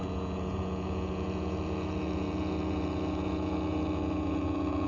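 Single-engine propeller airplane flying low, its engine drone growing steadily louder as it approaches overhead.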